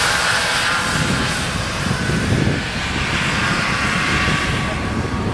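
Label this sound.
snowmobile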